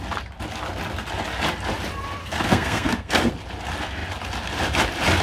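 Plastic grocery bags rustling and crinkling as food is unpacked and handled, in irregular crackles.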